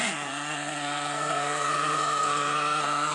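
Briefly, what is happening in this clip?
Small nitro engine of an Ofna RC monster truck running, blipped up and down in short repeated revs.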